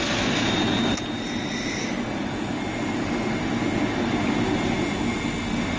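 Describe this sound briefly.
Class 380 electric multiple unit.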